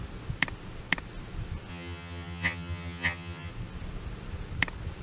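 Computer mouse clicking: five faint, sharp clicks, in two quick pairs and then a single click near the end.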